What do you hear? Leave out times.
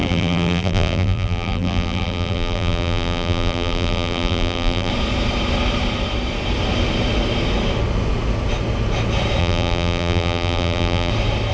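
VW Fun Cup race car's engine heard from inside the cockpit.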